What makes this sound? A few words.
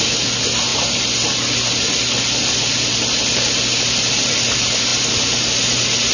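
frying pan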